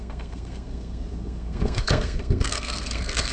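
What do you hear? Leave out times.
Trading-card pack wrappers crinkling as the packs are handled and torn open, with small clicks and rustles from the cardboard box.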